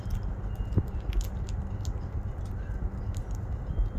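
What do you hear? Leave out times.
Budgies pecking and cracking seed: a scatter of small, irregular clicks over a steady low background hum.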